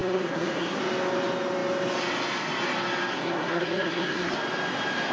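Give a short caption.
Sawmill lumber-handling machinery running: chain conveyors and rollers carrying boards, a loud steady clatter of metal and wood. Short squealing tones rise out of it now and then.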